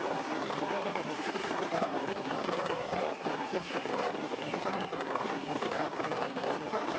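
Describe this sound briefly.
Steam-hauled passenger train running at speed, heard from an open carriage window: a steady rush of wheels on rails with wind on the microphone.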